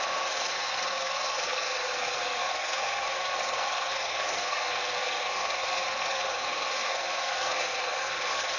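Film projector running steadily, its motor and film transport making an even mechanical whirr with a constant high hum.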